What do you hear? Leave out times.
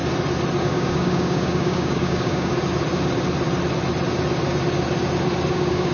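Diesel engine of an XCMG 50-ton mobile crane running steadily at constant speed, with an even low pulsing and a constant hum, while the crane works its hook.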